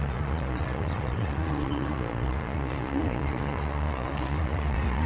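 Wind buffeting the microphone: a steady, uneven low rumble.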